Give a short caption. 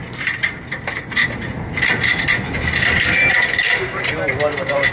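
Climbing on metal ground-ladder rungs: a run of metallic clinks and knocks from boots and gloves.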